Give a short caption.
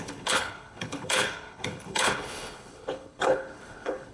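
Light metallic clicks and rattles from a mini bike's carburetor throttle linkage and return spring being worked by hand. They come in irregular clusters.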